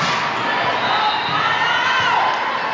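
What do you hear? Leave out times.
Volleyball being played indoors in a large, echoing hall: balls struck and bouncing on the hard court, sneakers squeaking, and players and spectators calling out and cheering over a steady din of voices.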